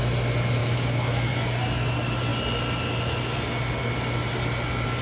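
Steady low hum and fan-like rush of commercial kitchen equipment running, with faint high tones that come and go.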